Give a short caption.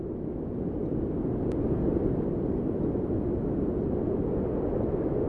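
Steady low wind blowing, an even rumbling rush with no distinct flapping or gusts.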